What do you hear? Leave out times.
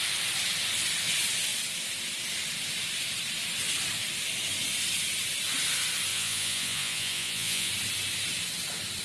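Pulp-moulding forming presses running in a factory hall.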